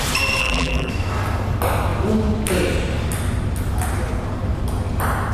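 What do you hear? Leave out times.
Table tennis rallies: the celluloid ball clicking off rubber-faced rackets and the table in quick, irregular runs of short sharp knocks, with pauses between points.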